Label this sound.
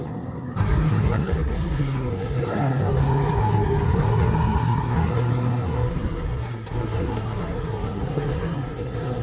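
backhoe loader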